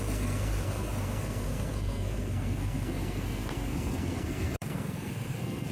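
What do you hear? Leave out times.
Street traffic: a steady low rumble of motorcycles and other road vehicles running past.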